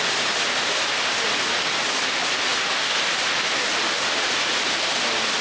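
Kegon Falls, a large waterfall, with its column of water plunging onto the rocks below: a steady, unbroken rush of noise that stays even throughout.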